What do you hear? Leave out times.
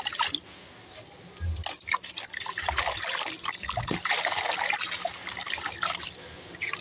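Wet sand-cement lumps crumbled between the hands, gritty crunching with pieces and drips falling into water in a plastic tub. The sound comes in irregular crackles.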